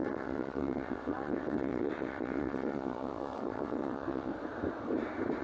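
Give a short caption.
A car driving along, with indistinct voices talking over the running noise.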